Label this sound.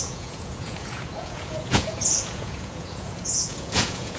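bird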